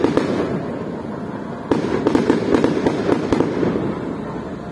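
Aerial firework shells bursting overhead: a few sharp pops at the start, then a sudden loud bang about two seconds in followed by a rapid string of crackling reports, fading away over the last second.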